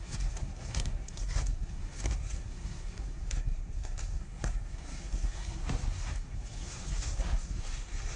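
Crumpled kraft packing paper and bubble wrap rustling and crackling as hands dig through a cardboard shipping box, with irregular sharp crackles over a steady low rumble.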